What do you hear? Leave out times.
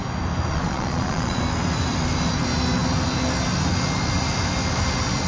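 E-flite mCP X micro RC helicopter's small electric motors and rotor whining, the high-pitched whine rising and falling with the throttle, over rough wind noise on the microphone.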